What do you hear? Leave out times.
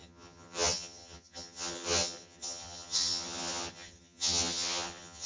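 Crunchy bead-filled slime being squeezed and kneaded by hand, the beads crackling in dense, irregular bursts of clicks.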